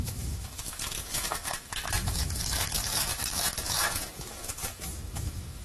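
A foil baseball-card pack wrapper being picked up, torn open and crinkled by hand: a run of crackles that is loudest in the middle.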